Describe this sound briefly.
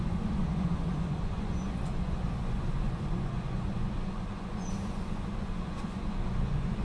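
Ride noise inside a MAN NL243 CNG low-floor city bus under way: a steady low drone from the gas engine and running gear.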